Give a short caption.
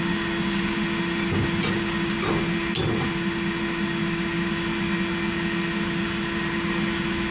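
Steady electric hum of a forge's air blower running.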